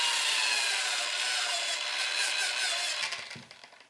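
Handheld electric belt sander running with a hand pressed against its moving belt, a steady loud rasp with a faint whine. It is switched off about three seconds in and winds down.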